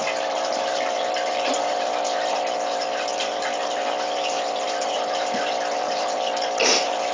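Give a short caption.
Aquarium filter pump running with a steady hum over the hiss and trickle of moving water.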